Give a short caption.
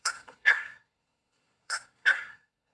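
A bird calling.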